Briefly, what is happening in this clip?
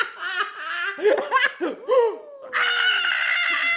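A man and a woman laughing hard in rapid short bursts.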